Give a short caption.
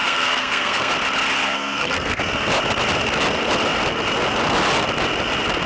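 Off-road motorcycle engine running steadily at speed, heard from the bike under heavy wind noise on the onboard microphone.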